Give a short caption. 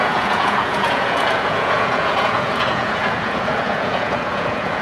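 Model passenger train running along its track: the steady rolling noise of metal wheels on model rails.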